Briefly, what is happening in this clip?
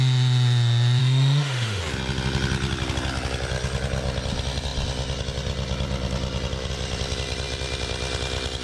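Chainsaw cutting through a downed pine log at full throttle. Its engine pitch dips and recovers under load.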